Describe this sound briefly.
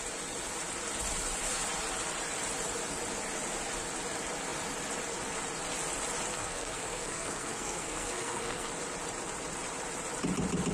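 Rice stuffing for dolma sizzling in a ceramic-coated pan after a glass of water is poured into the sautéed, spiced rice.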